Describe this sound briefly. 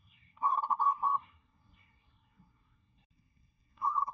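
Zebra doves (perkutut) singing.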